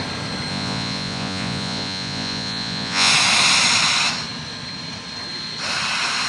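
Shay geared steam locomotive working past with a train, a steady low rumble, broken by two loud bursts of steam hiss, each about a second long: one about halfway through and one near the end.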